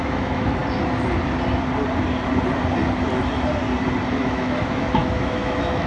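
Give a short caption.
Running noise inside an E231-series electric commuter train at steady speed: the continuous rumble of wheels on rail, with a steady electric hum from the traction equipment.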